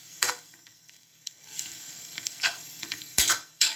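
Metal spatula scraping and clacking against a metal wok as sliced pork is stir-fried, over a faint sizzle. The loudest knocks come near the end, one leaving a brief metallic ring.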